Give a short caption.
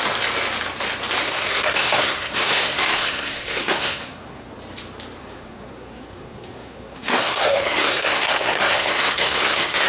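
Packaging wrap crinkling and rustling as it is peeled off drone parts by hand.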